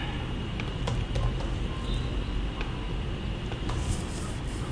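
Sparse computer keyboard clicks, a handful over a few seconds, over a steady low hiss, with a short soft hiss about three and a half seconds in.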